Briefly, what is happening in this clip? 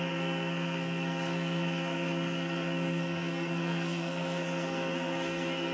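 CNC gantry mill spindle turning a 1/4-inch 90-degree chamfer mill at 8000 RPM, taking a light finishing chamfer around the edge of an aluminum part: a steady whine of several held tones, with a couple of short hisses.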